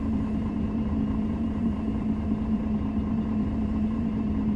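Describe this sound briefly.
The diesel engine of a 2003 MAN NG 313 (A23) articulated city bus idling with a steady, unchanging hum, heard from inside the bus.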